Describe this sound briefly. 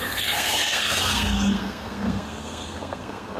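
A car passes by on a rain-soaked road.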